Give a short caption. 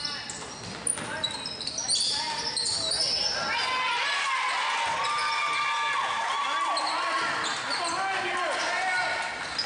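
Youth basketball game in a gymnasium: a basketball bouncing on the hardwood court, with the shouts and chatter of players and spectators echoing around the hall.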